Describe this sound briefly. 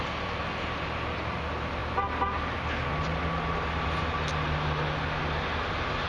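Baja Sunsport jet boat running at speed on a pass, its engine drone growing stronger and a little louder as it comes nearer, over a steady rushing hiss.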